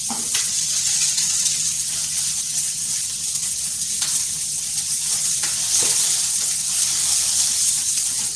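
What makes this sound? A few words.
frying pan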